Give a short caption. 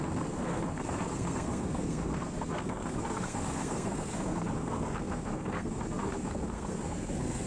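Sea surf breaking and washing up a sandy beach, with strong wind buffeting the microphone in a steady loud rumble.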